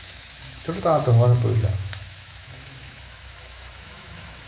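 Egg frying in a little oil inside a coconut-shell bowl over a gas flame, a soft steady sizzle. A brief voice about a second in is the loudest sound.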